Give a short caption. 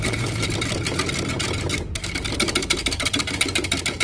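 Wire whisk beating a thin milk-and-egg mixture in a plastic measuring jug, its wires clicking rapidly against the jug's sides, with a few brief pauses.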